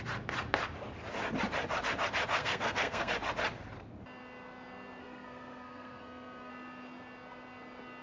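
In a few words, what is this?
sanding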